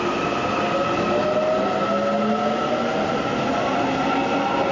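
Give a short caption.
Korail 311000-series Line 1 electric multiple unit pulling out of a station. Its inverter-driven traction motors give several whining tones that rise in pitch as it gathers speed, over the rumble and clatter of the wheels on the rails.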